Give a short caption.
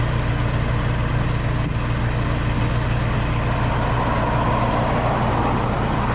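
Diesel engine of a WhiteGMC cab-over garbage truck idling steadily, a deep even hum.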